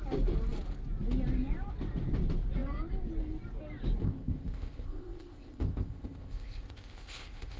Chungli, Taoyuan - On the train